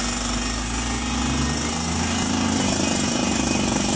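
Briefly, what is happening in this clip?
Truck-mounted down-the-hole (DTH) water well drilling rig running: the air-driven hammer pounds rapidly in the borehole while compressed air blows cuttings and dust out of the hole, over the steady running of the engine and compressor.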